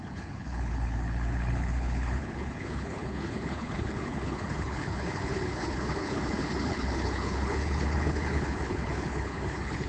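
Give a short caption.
Rail maintenance-of-way machines running along the track past the listener, a steady mechanical noise with a low rumble.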